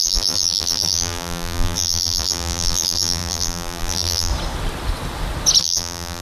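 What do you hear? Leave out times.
Canada geese honking now and then.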